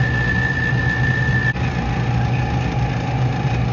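Steady low hum of an electric motor running, with a thin high whine that drops to a lower steady pitch about one and a half seconds in.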